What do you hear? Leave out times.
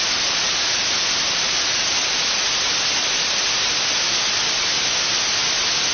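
Loud, steady static hiss, strongest in the high end and unchanging throughout: the raw bytes of a computer video file written to a Mini DV tape and played back as the tape's audio.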